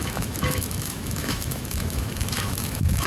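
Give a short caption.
Outdoor wood fire of dry branches burning, crackling and popping with scattered sharp snaps.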